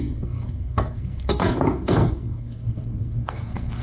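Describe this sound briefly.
Bursts of rapid clicking and metallic clatter from hand tools and metal parts being worked while fasteners are fitted, over a faint low hum.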